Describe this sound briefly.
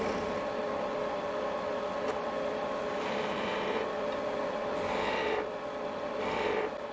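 Wood lathe running with a steady hum while a skew chisel cuts the spinning wooden blank.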